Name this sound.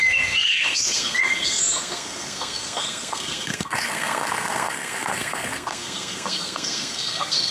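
bird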